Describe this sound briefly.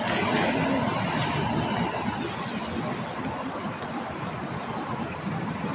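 Crickets chirping: a faint, steady, high-pitched pulsing trill over quiet outdoor hiss.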